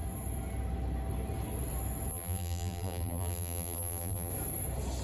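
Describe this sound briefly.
A local electric train passing close by: a low rumble of the cars with wheels squealing and clacking over rail joints.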